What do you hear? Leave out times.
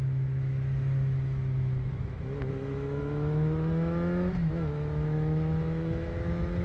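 Motorcycle engine accelerating up through the gears.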